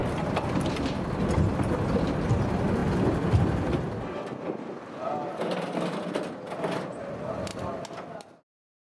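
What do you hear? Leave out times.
Busy pit-area ambience of indistinct background voices.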